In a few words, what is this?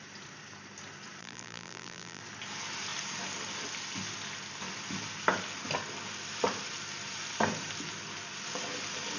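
frying onions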